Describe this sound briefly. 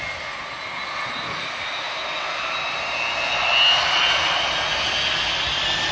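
Boeing 707-331B(KC) tanker's four Pratt & Whitney JT3D turbofans spooling up on the runway for takeoff.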